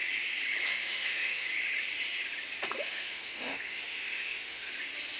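A steady, high-pitched insect chorus buzzes without a break. Two brief pitched sounds come about three seconds in.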